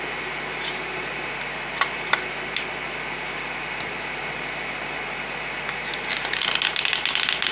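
Light handling clicks as the plastic-housed airbag control module and its circuit board are turned in the hands: a few scattered taps, then a quick run of rapid clicking lasting about a second and a half, starting about six seconds in.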